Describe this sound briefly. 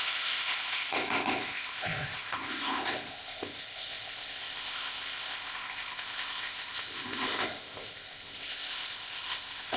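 Boiled noodles sizzling as they are stir-fried with masala in a metal pan, kept moving with tongs and a spatula so they don't stick to the bottom and burn.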